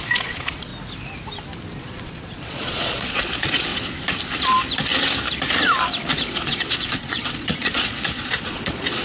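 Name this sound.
knife digging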